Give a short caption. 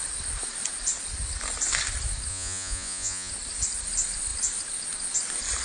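Forest insects chirring steadily, a high continuous buzz with a fast even pulse, over a low rumble, with scattered short snaps and rustles of vegetation.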